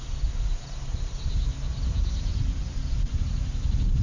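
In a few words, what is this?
wind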